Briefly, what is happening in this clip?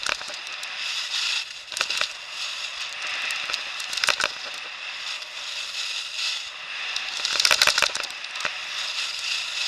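Skis sliding down a packed-snow piste.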